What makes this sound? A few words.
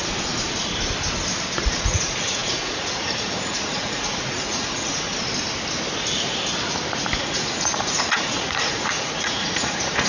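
outdoor ambience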